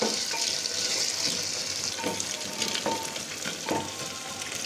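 Sliced onions frying in hot mustard oil in a clay pot, with a steady sizzle and the irregular scrapes and knocks of a wooden spatula stirring them.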